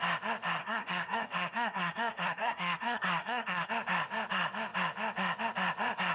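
A man panting rapidly and evenly through his open mouth with his tongue stuck out, about four to five pants a second: the 'dog breath' pranayama of kundalini yoga.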